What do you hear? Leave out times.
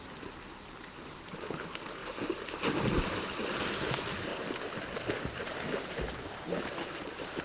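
River water rushing steadily.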